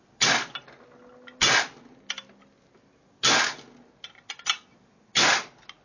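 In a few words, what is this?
hammer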